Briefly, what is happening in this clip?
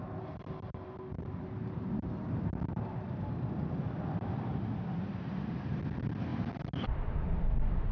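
Emirates Airbus A380's four jet engines running at taxi power, a low rumble with a faint whine that slowly falls in pitch.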